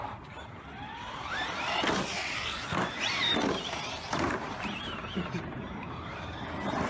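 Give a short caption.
Electric RC short-course trucks driving on grass, their motors whining up and down in pitch as the throttle changes, with several sharp knocks from the trucks hitting and landing.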